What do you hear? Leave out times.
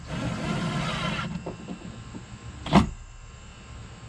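Cordless drill running in short bursts against a canoe's wooden thwart while a rail mount is fitted.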